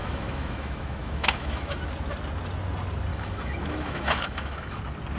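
Plastic toy construction trucks being handled: two sharp knocks about three seconds apart over a steady low rumble.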